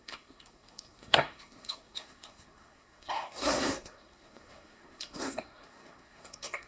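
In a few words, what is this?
noodle slurping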